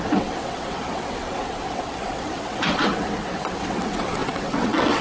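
Short knocks and clicks, mostly in pairs a quarter-second apart: one pair at the start, another about three seconds in, a single click soon after, and a louder pair near the end, over a faint steady hiss.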